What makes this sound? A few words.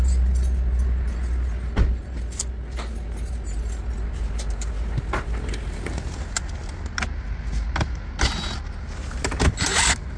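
cordless drill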